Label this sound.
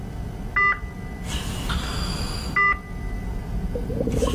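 patient monitor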